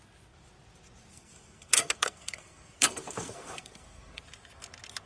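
Small metal tools or parts clinking as they are handled: a quick cluster of sharp clicks about one and a half seconds in, then a louder clack about two and a half seconds in followed by a brief rattle, and a few light ticks after.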